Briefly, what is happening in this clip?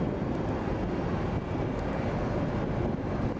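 Steady low rumble of a car ferry's diesel engines manoeuvring, mixed with wind noise on the microphone. Faint ticking from the camera lens's focus motor.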